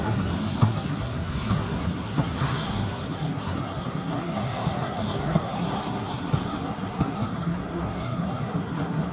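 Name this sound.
steam train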